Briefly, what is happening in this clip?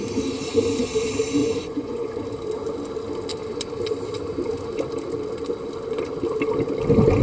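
Underwater sound of a scuba diver breathing through a regulator: slow breaths.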